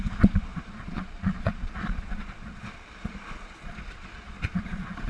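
Paddle strokes splashing and water slapping against a plastic sit-on-top kayak's hull, with irregular knocks, the loudest about half a second and half a second in.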